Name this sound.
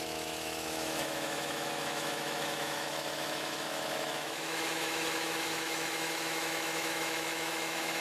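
olive harvester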